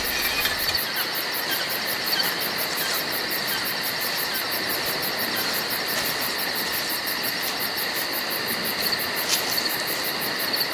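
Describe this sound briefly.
Crickets chirping in a steady continuous chorus.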